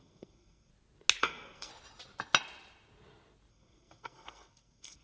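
Small metal objects handled on a hard tile surface: a steel paper clip worked with pliers and set down with an AA battery, giving a few sharp clicks and light clinks, the loudest about a second in and just under two and a half seconds in, with softer ticks later.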